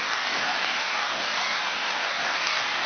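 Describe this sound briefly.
Steady rain falling, an even hiss, with now and then a single closer drop standing out sharply.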